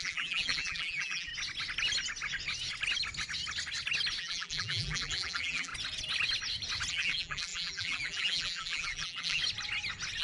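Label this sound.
birds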